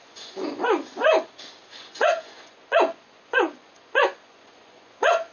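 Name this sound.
dog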